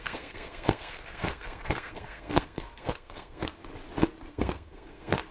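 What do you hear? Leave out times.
Close-miked chewing of matcha shaved ice: a dense, irregular run of sharp crunches as the ice breaks between the teeth.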